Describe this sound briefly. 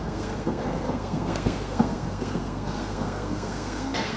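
Indistinct voices of people talking in the background over a steady low hum, with a few faint clicks.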